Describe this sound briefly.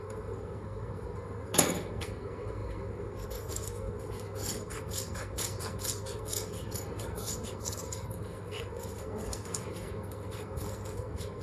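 Scissors snipping through a sheet of 2 mm felt: a run of faint, short cuts.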